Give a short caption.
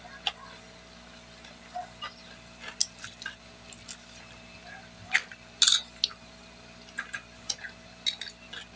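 A fork clicking and scraping against a ceramic plate during eating.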